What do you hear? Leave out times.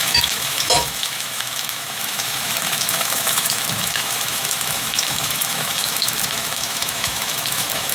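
Korean pancake batter frying in oil in a pan: a steady crackling sizzle.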